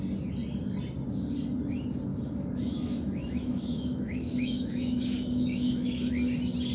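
Birds chirping, many short downward-sliding notes in quick succession starting about half a second in, over a steady low hum and background noise.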